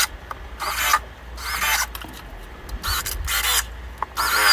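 Cordless drill-driver running in about five short bursts, each under a second, as it drives screws through metal corner brackets into a melamine cabinet carcass. The motor pitch rises and falls within each burst.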